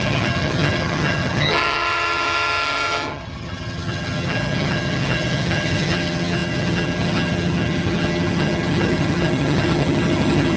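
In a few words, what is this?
diesel locomotive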